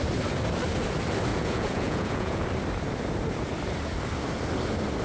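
Sea surf: waves breaking and washing up the shore in a steady rush of noise.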